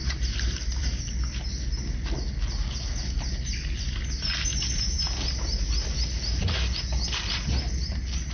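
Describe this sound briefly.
Outdoor rural ambience: a steady, high chirping of small calls repeated rapidly, over a low background rumble.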